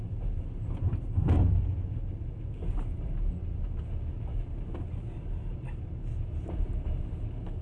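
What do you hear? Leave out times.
Passenger train running slowly along the track, heard from inside the carriage.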